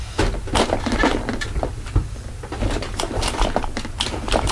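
Markers clicking and clattering against each other and a cup as they are reached for and handled, a string of irregular sharp clicks and knocks.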